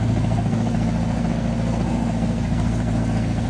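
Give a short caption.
Boat engine running steadily at a constant speed.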